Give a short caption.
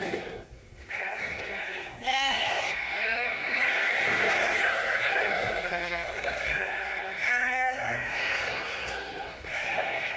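A flock of ewes and lambs bleating without a break, many calls overlapping at different pitches.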